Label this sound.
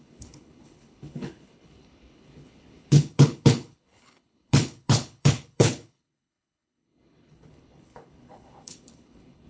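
hammer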